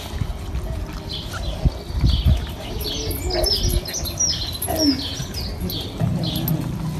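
Garden birds chirping and singing: short repeated high chirps.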